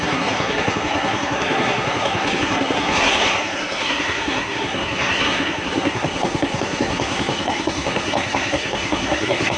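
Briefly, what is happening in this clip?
Engine-driven circular saw bench running, its large disc blade ripping a soft kapok log lengthwise into boards. The engine's steady run is broken by several stretches of rapid, even pulsing while the blade is cutting.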